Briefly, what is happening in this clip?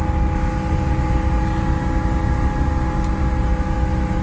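Johnson 115 two-stroke V4 outboard pushing a runabout up to speed.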